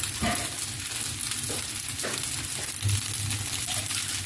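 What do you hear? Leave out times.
Fried rice sizzling in a pan while a spatula stirs it, with frequent scrapes and taps against the pan.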